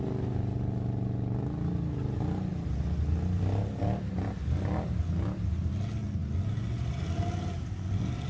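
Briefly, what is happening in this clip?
Engine of a heavily modified Volvo TP21 'Sugga' 4x4 mired in deep mud.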